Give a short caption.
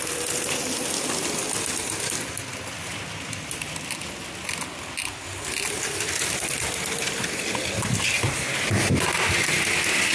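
Toy Lego trains running on plastic Lego track.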